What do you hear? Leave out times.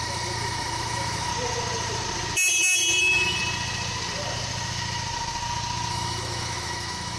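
Cruiser motorcycle engine idling steadily after a cold start.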